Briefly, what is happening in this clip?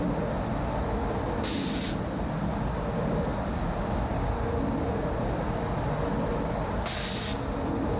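Automatic powder coating booth running: the steady rushing noise of the booth's air handling and the compressed-air powder spray gun.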